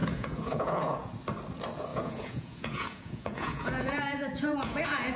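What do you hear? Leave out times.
Slotted metal spatula stirring and scraping sweet corn kernels around a hot pan, with the clicks of the spatula on the metal over the sizzle of the frying corn.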